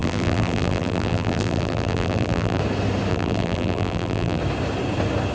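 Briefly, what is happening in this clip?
Steady low mechanical hum and rumble, an unchanging machine drone.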